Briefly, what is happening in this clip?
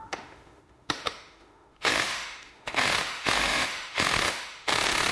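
Impact wrench hammering in short bursts.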